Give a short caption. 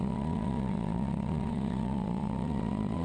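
An onboard go-kart's small engine running hard. Its pitch rises and falls as the kart accelerates and slows through the corners.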